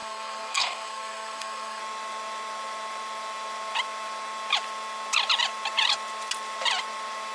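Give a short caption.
Rustling and small clicks from hands working a mink coat and hand-sewing it with needle and thread, over a steady background hum.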